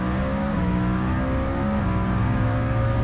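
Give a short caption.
Turbocharged Ford Coyote V8 drag car on a full-throttle pass. Heard from behind, it climbs in pitch through the gears and fades as it pulls away.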